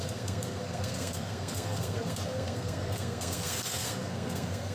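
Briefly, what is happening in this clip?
Steady low hum and rush of a kitchen with a gas burner alight.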